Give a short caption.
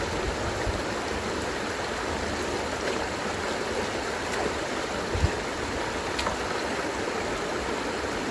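Rain-swollen stream water rushing steadily through a beaver dam.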